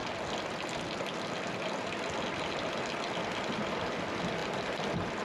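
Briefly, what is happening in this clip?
Heavy rain falling steadily on a boat's roof and deck, with rainwater pouring from the roof drains onto the mud below.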